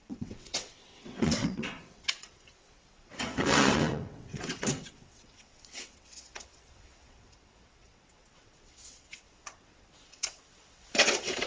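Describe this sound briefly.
Irregular light clicks, taps and rattles of small parts and tools being handled during hand work, with a few louder rustling knocks scattered through.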